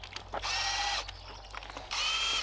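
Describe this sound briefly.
Cordless drill-driver backing screws out of wooden formwork panels in about six short runs, its motor whine rising and falling in pitch with each run.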